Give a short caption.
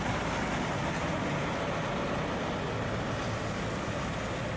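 Heavy diesel engines of an excavator and a dump truck running steadily while the excavator loads the truck.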